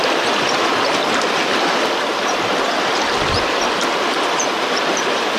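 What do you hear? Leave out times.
Mountain river rushing over stones in a steady, even rush.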